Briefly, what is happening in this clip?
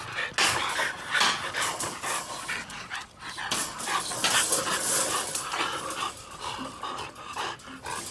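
Micro exotic bully dogs panting and scuffling in a wire pen.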